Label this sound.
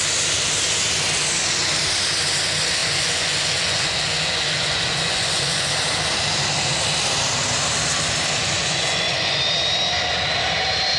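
jet engine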